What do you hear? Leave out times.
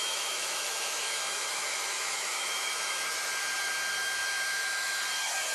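Handheld blow dryer blowing wet acrylic paint across a canvas in a Dutch pour, a steady rushing airflow with a thin motor whine.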